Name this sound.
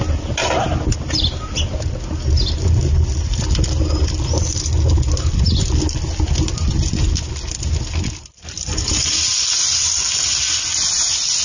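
frying pan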